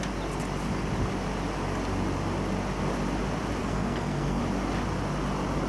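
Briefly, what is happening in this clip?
A few sharp metal clinks of tools and loose parts while a motorbike's front wheel and fork are being taken apart by hand, over a steady background hiss.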